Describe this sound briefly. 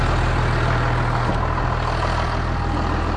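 Tractor engine running steadily.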